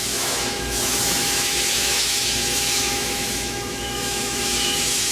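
A steady, loud hiss over a low machine hum with a few faint steady whining tones; the hiss swells about half a second in and eases briefly near three and a half seconds in.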